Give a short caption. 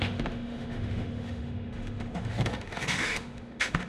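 Handling noises of a laptop battery swap.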